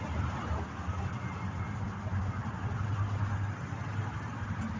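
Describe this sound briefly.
Street traffic: a steady noise of cars on a busy town street, with a low rumble.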